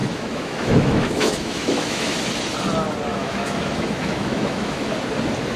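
Rushing water and wind noise from a racing sailboat moving fast through a rough sea, heard from inside the cabin, with a heavy thump about half a second in.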